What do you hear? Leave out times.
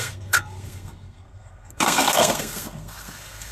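Scattered light taps and clicks.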